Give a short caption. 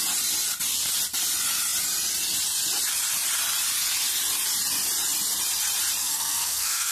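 Handheld steam-cleaner gun blasting a jet of steam onto a car's alloy wheel and tyre.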